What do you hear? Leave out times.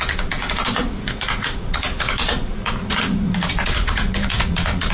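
Typing on a computer keyboard.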